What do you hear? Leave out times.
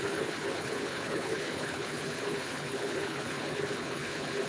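Heavy rain pouring steadily.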